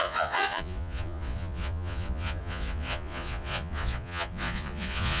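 A person laughing, cut off about half a second in. Then a steady low rumble with a string of sharp, irregular clicks.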